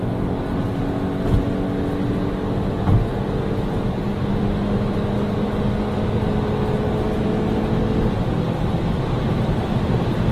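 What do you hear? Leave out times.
VW Golf GTI Mk8's 2.0-litre turbocharged four-cylinder engine at full throttle, accelerating hard from a standstill to over 200 km/h. Its pitch climbs through each gear and drops back at every upshift.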